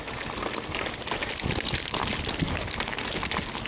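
Mountain bike tyres rolling and crunching over loose stones on a rocky descent, with the bike rattling and many small clicks and knocks, busier in the second half.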